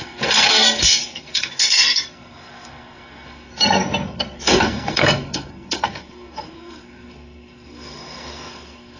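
Large steel open-end wrench clinking and clanking against the turret clutch pulley and surrounding steel of a Brunswick A2 pinsetter as it is handled and fitted onto the pulley nut. The sharp metallic knocks come in two flurries, about half a second in and again around three and a half to five and a half seconds in.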